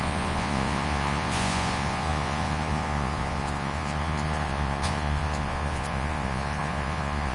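Steady low engine rumble heard from inside a car's cabin, with road traffic passing.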